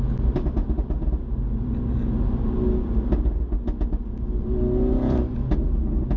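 Mini F56 John Cooper Works' turbocharged 2.0-litre four-cylinder engine pulling on the move, heard from inside the cabin with road noise, its note strengthening about four and a half seconds in.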